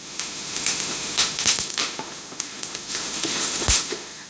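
Raw peanuts and roasted gram frying in hot oil on a low flame, sizzling with scattered sharp pops and crackles as the peanuts start to burst. One loud pop comes about four seconds in.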